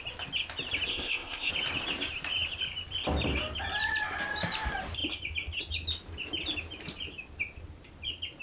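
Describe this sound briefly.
A brooder full of young meat-bird (broiler) chicks peeping continuously in a dense, high-pitched chorus of short cheeps.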